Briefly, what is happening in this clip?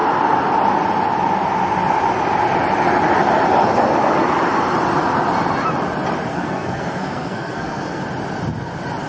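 Steady road traffic noise.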